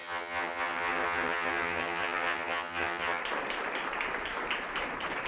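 Audience applauding: many hands clapping densely, starting suddenly and keeping up steadily.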